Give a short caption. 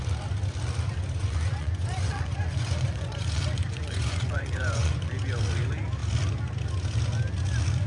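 Monster truck engines running loud.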